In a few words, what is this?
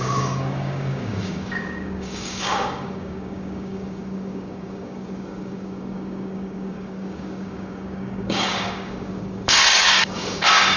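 barbell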